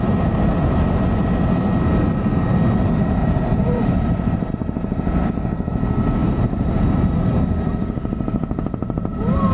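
Helicopter cabin noise in flight: the steady, loud rumble of the rotor and engine, with several steady high tones running over it.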